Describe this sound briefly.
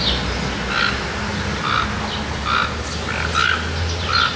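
Toco toucan calling.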